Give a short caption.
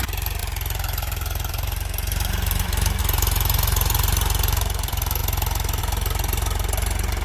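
Powertrac Euro 50 tractor's three-cylinder diesel engine running steadily as the tractor pulls a cultivator through soil, with a few abrupt changes in level.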